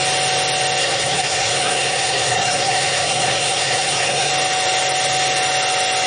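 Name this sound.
milling machine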